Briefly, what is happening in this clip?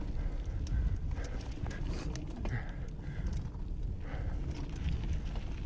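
Mountain bike ridden hard over a rough dirt trail: a steady rumble of wind and tyres on the action camera's microphone, with many quick rattles and clicks from the bike bouncing over the ground.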